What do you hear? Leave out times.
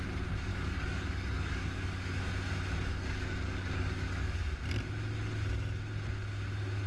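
Motor vehicle engine running steadily at road speed, with wind and road noise.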